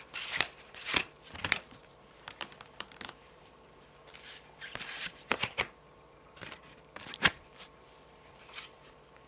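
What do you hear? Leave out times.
Long fingernails tapping and scratching rapidly on a deck of tarot cards, a dense run of fine ticks.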